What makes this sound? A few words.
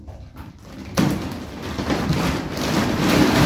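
bag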